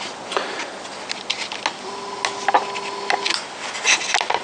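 Scattered light clicks and taps of handling, with a faint steady hum of two pitches lasting about a second and a half starting about one and a half seconds in.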